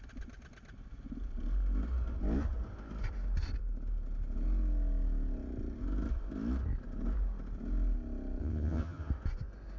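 Dirt bike engine running at a standstill, then revved up and down repeatedly from about a second in, with a couple of brief rattles early on.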